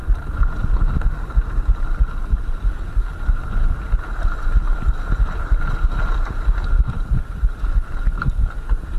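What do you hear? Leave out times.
Mountain bike riding over gravel and grass as heard by a camera mounted on the bike or rider: a loud, fluttering low rumble of wind buffeting and rolling vibration on the microphone, with a steady thin high tone underneath.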